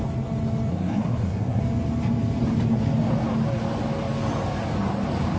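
Concrete mixer pump running steadily with a hum while its rotating drum discharges concrete into the pump hopper. The noise thickens about halfway through as the wet concrete begins sliding out.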